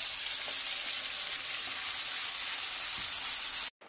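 Wet onion-tomato-garlic-ginger paste hitting hot mustard oil in a kadhai with whole spices, giving a loud, steady sizzle that cuts off suddenly near the end.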